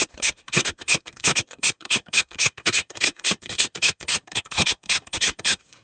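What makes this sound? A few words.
impact driver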